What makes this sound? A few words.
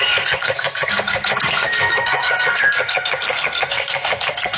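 toy steam engine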